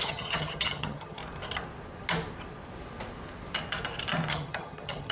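Sharp metallic clicks and ticks of a hand wrench working a threaded fitting on a brake caliper, coming irregularly: a few at the start, one louder click a little over two seconds in, and a quick run of them near the end.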